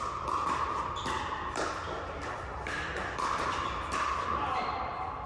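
Pickleball rally: paddles hitting the hard plastic ball, several sharp pocks at uneven intervals, each ringing briefly in the echo of a large hall.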